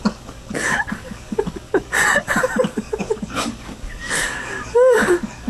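Two men laughing hard, with wheezing, breathy bursts and a loud high laugh about four and a half seconds in.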